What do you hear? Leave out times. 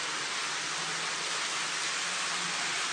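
O gauge model train running on its track: a steady rolling rumble of wheels on rail with motor hum, growing a little louder as the cars pass close.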